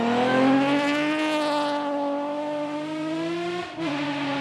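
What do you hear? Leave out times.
Rally car engine accelerating hard out of a gravel corner.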